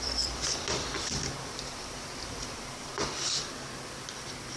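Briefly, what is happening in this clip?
Handling of a cardboard phone box on a wooden table while a knife is brought to its seal: a handful of separate sharp clicks and taps, spaced out.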